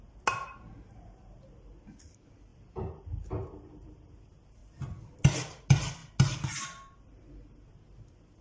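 Kitchen clatter: a metal spoon clinks once against the dishware about half a second in, ringing briefly, then a run of light knocks and clicks as dry biscuits are set down in a glass baking dish, sharpest and loudest in a quick cluster about five and a half to six and a half seconds in.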